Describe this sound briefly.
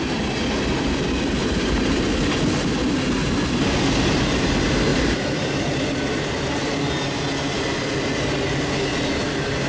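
Freight cars of a long mixed train rolling past close by: a steady rumble of steel wheels on the rails as covered hoppers, refrigerator boxcars, tank cars and autoracks go by.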